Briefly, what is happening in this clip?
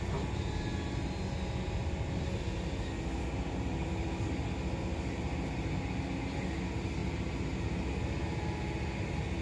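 Kobelco hydraulic crawler excavator's diesel engine running steadily while it digs.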